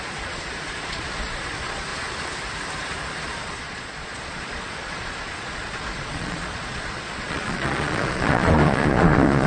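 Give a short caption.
Heavy rain falling steadily in a thunderstorm.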